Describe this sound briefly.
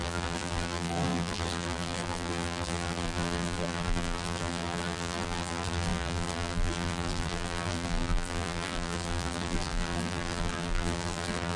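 Steady hiss of rain, with many scattered drops ticking sharply throughout.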